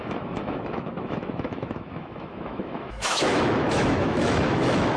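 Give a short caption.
Building demolition by explosives: a rumble with faint crackling.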